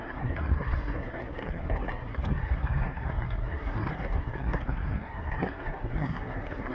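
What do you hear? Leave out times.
Wind buffeting the microphone over the rumble of a mountain bike's tyres rolling on a loose, rocky dirt track, with many small clicks and rattles from stones and the bike.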